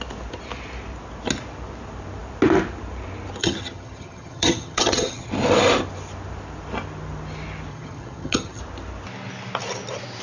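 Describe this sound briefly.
Irregular metallic clinks, taps and scrapes of a rusty Bailey No. 4 hand plane being taken apart on a wooden workbench: iron and steel parts handled and set down, and a screwdriver worked on the blade assembly's screw.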